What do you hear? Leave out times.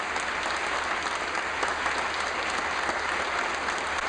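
Congregation applauding.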